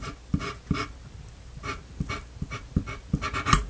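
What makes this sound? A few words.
marker strokes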